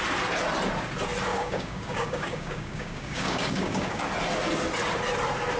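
Pigeons cooing in low, repeated calls over the ambient sound of a building site, with a brief rush of noise in the first second.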